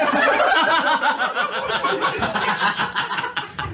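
Several men laughing and chuckling together, loud and overlapping.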